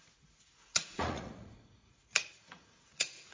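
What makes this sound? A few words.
farrier tools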